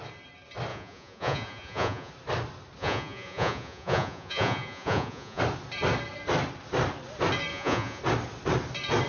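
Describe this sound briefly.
Tweetsie Railroad No. 12, a narrow-gauge Baldwin 4-6-0 steam locomotive, pulling out with its train.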